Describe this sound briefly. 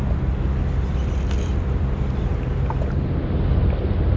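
Wind buffeting a kayak-mounted camera's microphone over open water.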